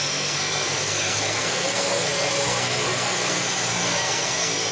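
Small aircraft's engine running on the runway: a steady low drone under a high whine that rises a little and then falls back.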